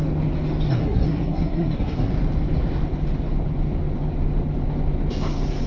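Jelcz 120M city bus heard from inside the passenger cabin, its WSK Mielec SWT 11/300/1 turbocharged straight-six diesel and running gear giving a steady low drone. About five seconds in, a sudden hiss of compressed air starts.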